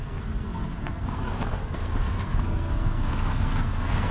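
Rain pattering with wind rumbling on the microphone; the patter grows louder and denser about a second in.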